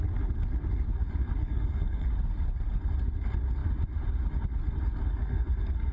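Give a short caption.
Steady low wind rumble buffeting the action camera's microphone as the bicycle rides along.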